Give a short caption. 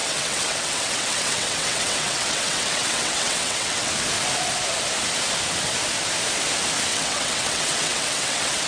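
Teerathgarh Falls on the Kanger River, a block-type waterfall dropping in a single plunge into its pool: a loud, steady rush of falling water with no break.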